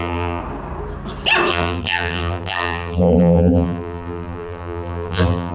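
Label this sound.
dog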